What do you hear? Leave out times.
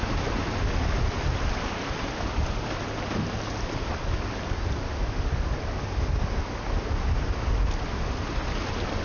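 Fast river current rushing over shallow riffles around a moving canoe, with wind rumbling on the microphone in uneven gusts.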